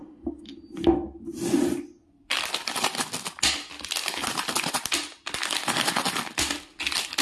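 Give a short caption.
Plastic Cadbury Gems candy packets crinkling and being torn open by hand, in several bursts of rustling. Small sugar-coated chocolate buttons click and rattle as they are tipped out and set down on a paper sheet.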